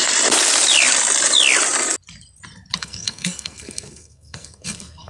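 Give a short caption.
A shot bird flapping its wings against dry soil: a loud rustling that starts and cuts off abruptly.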